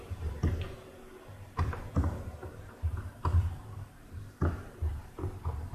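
Computer mouse clicking at irregular intervals, about a dozen short clicks, over a low rumble.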